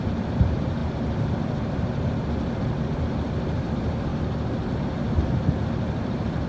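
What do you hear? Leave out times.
Airtemp inverter mini-split outdoor condensing unit running steadily: its condenser fan and compressor make an even rushing sound over a steady low hum.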